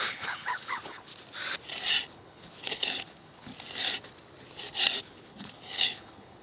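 Hand auger boring into a log, with a short rasp of the bit cutting wood about once a second as the handle is turned.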